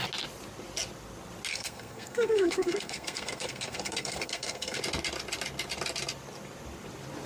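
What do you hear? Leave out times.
Plastic film crinkling and tearing as it is cut and pulled off the wrapped sofa legs, in irregular bursts. Later a small plastic bag of metal screws rustles, with light clinks.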